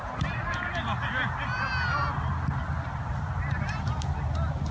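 A soccer ball struck hard on a free kick, a sharp thud about half a second in, then a second thump of the ball about two and a half seconds in. Players are shouting and calling out, over steady wind rumble on the microphone.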